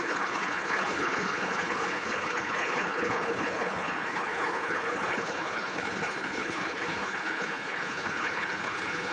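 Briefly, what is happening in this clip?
Motor-driven fruit juice extractor running steadily while watermelon pieces are fed in and crushed, with a loud, even mechanical noise.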